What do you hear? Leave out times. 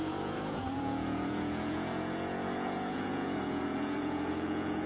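A Lamborghini Huracan Evo's V10 and a modified Ram TRX's supercharged V8 at full throttle in a drag race, accelerating away down the strip.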